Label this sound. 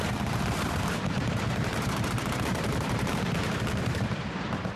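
machine gun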